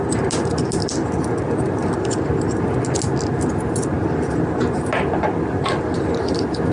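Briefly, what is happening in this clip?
Scattered, irregular clicks, taps and light scrapes of hard plastic as the hinged parts of 1990s McDonald's Changeables transforming toys are twisted, folded and snapped into place, over a faint steady background hiss.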